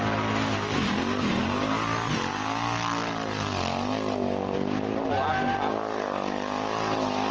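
Kawasaki Brute Force 750 ATV's V-twin engine revving up and down as the quad churns through a deep, water-filled mud pit. The revs drop and climb again several times, most clearly one to three seconds in.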